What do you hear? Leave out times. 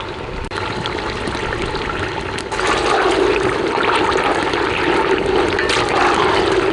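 Beef chunks sizzling in hot fat in a cauldron over a wood fire.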